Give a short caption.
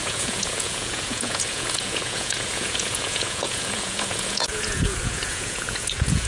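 Banana blossom vadai deep-frying in hot oil: a steady sizzle with many sharp pops and crackles.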